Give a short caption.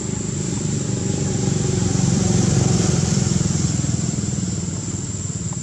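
Motor vehicles passing.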